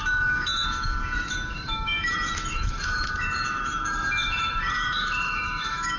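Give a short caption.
Wind chimes ringing continuously in many overlapping, scattered metal tones.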